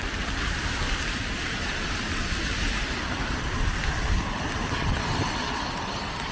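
Steady rainy-day outdoor ambience: an even hiss with a low rumble underneath.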